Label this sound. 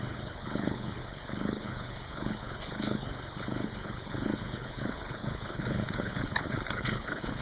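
cat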